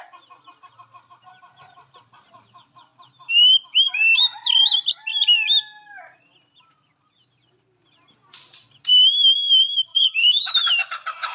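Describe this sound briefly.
Oriental magpie-robin singing in four loud bursts of fast, high whistled notes mixed with harsh rasping ones, with quiet pauses between them.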